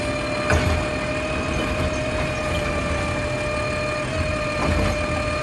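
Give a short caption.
Garbage truck, an automated side-loader, idling with a steady whine and a couple of sharp clunks.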